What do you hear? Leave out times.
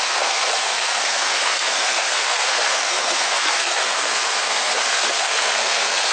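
Mountain river water rushing, a steady even noise.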